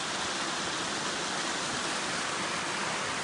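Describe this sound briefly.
Small mountain stream cascading over rocks.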